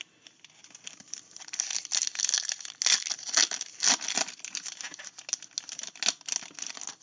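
Foil wrapper of a Topps Stadium Club trading-card pack being torn open and crinkled by hand: a dense, high crackling that builds after about a second, is loudest in the middle and stops just before the end.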